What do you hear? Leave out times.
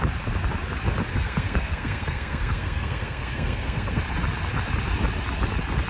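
Steady rain with wind buffeting the microphone in a low rumble, and scattered drops ticking throughout.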